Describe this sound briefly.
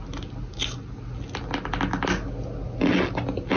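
Biting and chewing compressed cornstarch chunks close to the mouth.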